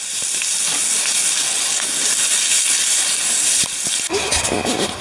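Steaks sizzling on a cast-iron griddle over a wood campfire, a steady high hiss broken by a few sharp pops. Near the end it gives way to a low rumble.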